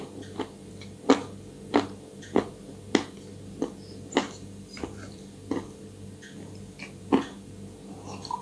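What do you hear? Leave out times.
Dry edible chalk (White Velour) crunched between the teeth and chewed.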